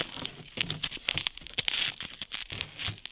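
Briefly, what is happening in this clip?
Crunching and rustling as an angler shifts his position on packed snow and ice in a winter suit.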